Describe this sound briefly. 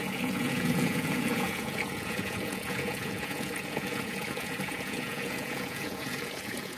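A stream of water pouring into a plastic tub of standing water, splashing and churning up bubbles.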